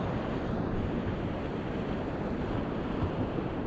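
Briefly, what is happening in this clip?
Whitewater rapids rushing around a kayak, heard close to the water.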